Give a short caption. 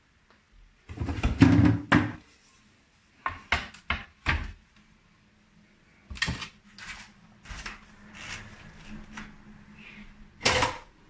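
Kitchen worktop handling: a glass mixing bowl moved and a wooden chopping board set down, a series of separate knocks and clunks.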